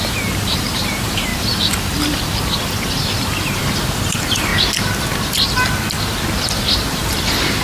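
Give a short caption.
Small birds chirping in short high calls over a steady low background rumble.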